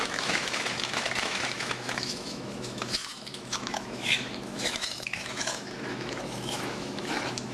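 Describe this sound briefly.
Crunchy snacks being chewed and handled close to the microphone: a dense, irregular run of sharp crunches and crackles over a steady low hum.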